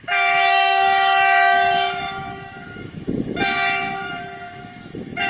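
WDG4G diesel locomotive's multi-note air horn sounding a chord in three blasts: a long blast of about two seconds, then a shorter one, then a third beginning near the end, over a low rumble.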